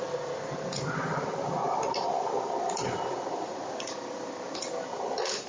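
30 A relays on the controller board clicking at irregular intervals, roughly once a second, as the car wiper motors are switched by remote control, with a louder click about five seconds in. The geared wiper motors hum steadily under the clicks.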